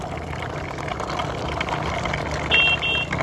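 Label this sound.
vehicle engine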